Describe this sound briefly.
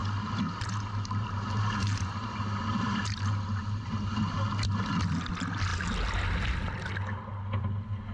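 Steady low drone of a fishing vessel's engine, with the steel scallop dredge scraping and knocking and water splashing and gurgling around it.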